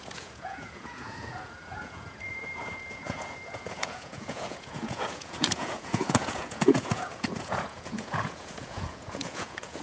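Hoofbeats of a ridden horse cantering on a soft arena surface, louder and sharper from about five and a half seconds in as it passes close.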